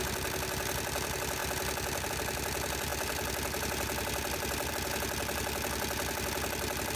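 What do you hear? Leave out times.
Multi-needle embroidery machine stitching steadily, a fast, even mechanical chatter of needle strokes.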